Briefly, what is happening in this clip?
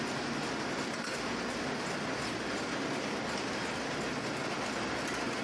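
Bank of yarn winding machines running on a factory floor: a loud, steady mechanical clatter with fast fine ticking throughout.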